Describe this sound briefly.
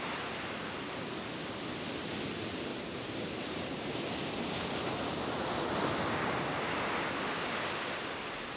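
Sea surf breaking over rocks and washing up a sandy beach.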